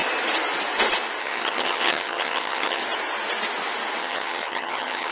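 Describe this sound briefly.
Steady machine noise, an even hiss.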